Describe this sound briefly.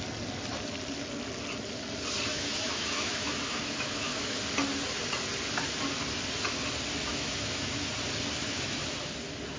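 Chicken frying on a large flat steel tawa griddle, with a metal spatula scraping and clicking against the griddle.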